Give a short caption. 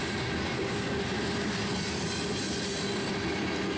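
BNSF freight train's loaded open-top hopper cars rolling past close by: a continuous rumble of steel wheels on rail with a steady ringing tone running through it.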